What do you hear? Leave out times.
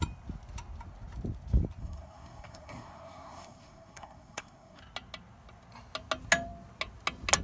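Metal clinks and clicks from work on a drum brake assembly, with uneven low thumps of handling.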